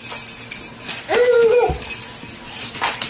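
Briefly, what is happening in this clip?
Scattered knocks and taps on a hardwood floor as a cat bats a string toy beside a crawling baby.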